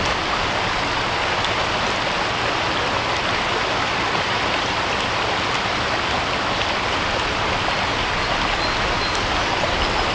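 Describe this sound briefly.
Shallow stream running over stones, a steady babbling wash of water.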